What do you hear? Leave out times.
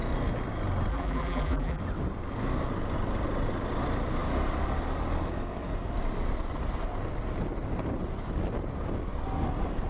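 KTM Adventure motorcycle engine running as the bike rides off and gets up to speed on a highway, with heavy wind rumble on the microphone.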